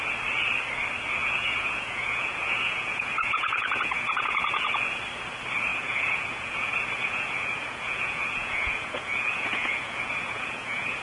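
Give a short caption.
Barn owl twittering.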